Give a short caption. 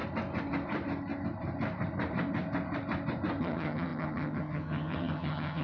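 Hydraulic excavator running with a jaw crusher bucket at work: a fast, steady clatter of stone being crushed over the drone of the engine and hydraulics.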